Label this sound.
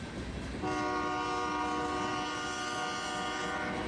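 train horn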